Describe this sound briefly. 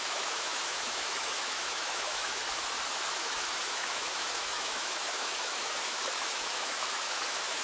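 Mountain stream splashing down a small cascade over boulders: a steady, unbroken rush of water.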